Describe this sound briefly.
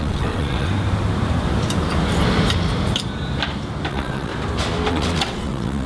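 A steel ruler and marker pen tapping and clicking against a metal motorcycle brake disc as hole positions are marked out on it, a handful of short clicks over a steady low rumble.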